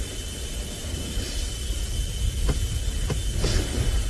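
Steady low rumble and hiss with a faint, thin high whine, and a couple of faint clicks about three seconds in.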